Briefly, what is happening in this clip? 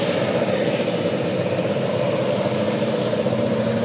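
Hovercraft engines and lift-thrust fans running on the river.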